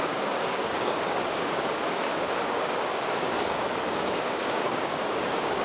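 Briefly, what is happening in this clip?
Steady hiss of car tyres rolling over a snow- and slush-covered road, heard inside the moving car's cabin, with no distinct knocks or changes.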